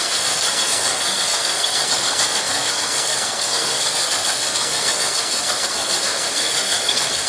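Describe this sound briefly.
Milk bottle filling line running: a steady mechanical clatter full of small ticks, under a steady high whine.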